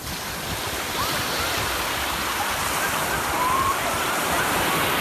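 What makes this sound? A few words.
ocean waves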